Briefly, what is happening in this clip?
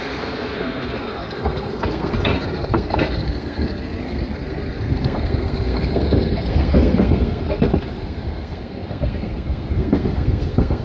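Interurban tram running along its track: a steady rumble of wheels on rail, with scattered sharp clicks and clatter from the wheels over rail joints.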